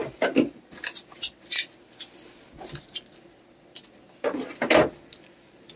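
Hands handling small objects while a cat treat is got ready: light clicks, taps and rustling in several short clusters, the loudest a sharp clatter about four and a half seconds in.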